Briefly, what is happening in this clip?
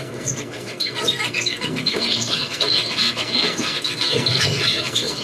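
Newly hatched zebra finch chicks begging in the nest: a fast, unbroken stream of thin, high cheeps, with light rustling of the nest grass.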